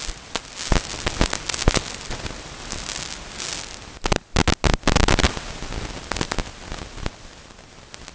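Random crackling and pops from mixer mic preamps at high gain with phantom power on, fed through a faulty passive XLR-to-DB25 splitter whose circuit board has apparently become conductive. Irregular clicks over a low hiss, with a louder dense burst of crackle about halfway through.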